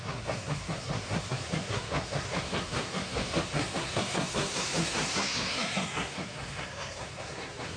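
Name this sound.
steam locomotive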